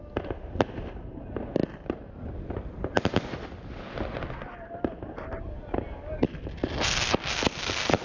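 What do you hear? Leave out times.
Fireworks going off.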